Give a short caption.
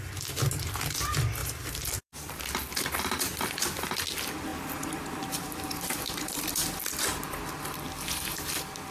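Slime worked by hand, giving a dense run of sticky crackles, tearing and small pops.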